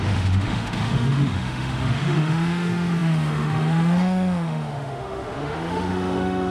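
Hornet HE125 125cc gasoline engine of a large RC model airplane running, first rough, then as a clear tone that climbs, dips sharply about five seconds in, and settles steady again.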